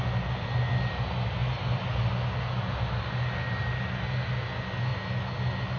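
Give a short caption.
Airliner engines running at taxi power on the ground, from a Dash 8 turboprop and a Boeing 757-200: a steady low drone with a fluttering edge under a broad rushing noise, and a faint thin whine over it.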